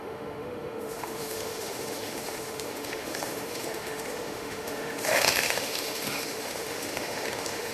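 Battered chicken pakoda pieces dropped into hot oil in a kadai, deep-frying with a steady sizzle. The sizzle starts about a second in and flares louder for a moment after about five seconds as more pieces go in.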